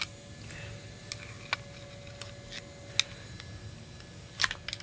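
Sharp metal clicks and taps, about five of them a second or so apart, from a screwdriver working at the outboard's prop shaft seal to drive it out, over a steady low rumble.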